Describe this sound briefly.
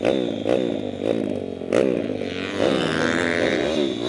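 A Piranha pit bike's small single-cylinder four-stroke engine revving hard as the bike gets under way.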